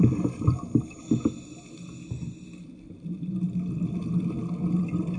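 Underwater audio: a steady low motor hum, with a few sharp knocks and clicks in the first second and a half. The hum fades around two seconds in and comes back about a second later.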